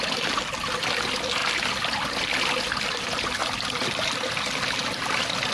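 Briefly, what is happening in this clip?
Shallow creek water trickling and splashing steadily around a plastic barrel set in the stream as a ram pump intake.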